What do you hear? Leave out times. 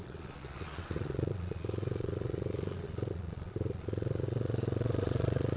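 Small motor scooter's single-cylinder engine running while riding through traffic.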